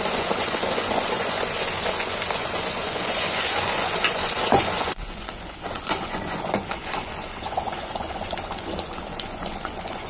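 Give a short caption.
Battered raw-banana (vazhakkai) bajji deep-frying in hot oil in a metal kadai.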